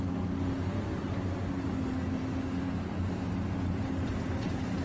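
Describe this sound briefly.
Huina 1594 remote-control excavator's electric motors and gears whirring steadily, the pitch shifting from time to time as it works, with a few knocks and scrapes of the bucket in sand.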